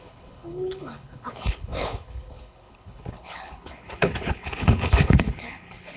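A dog right next to the phone's microphone, with a short rising whimper about a second in, and loud knocks and rubbing from the phone being handled, loudest between about four and five and a half seconds in.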